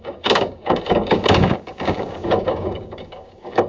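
Thin sheet-steel strip, cut from the sliding door's edge, scraping and rattling against the panel in several irregular bursts as it is worked loose and lifted away by hand.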